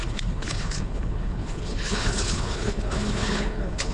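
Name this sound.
ticket machine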